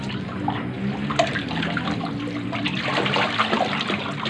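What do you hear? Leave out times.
Water trickling and splashing in a shallow catfish tank, with a steady low hum underneath.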